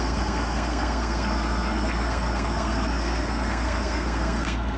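Small handheld butane torch hissing steadily as its flame is passed over wet acrylic paint to bring up cells. The hiss thins briefly near the end.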